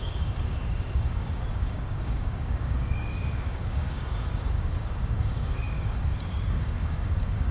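Small birds chirping, short high calls repeating roughly once a second, over a steady low rumble.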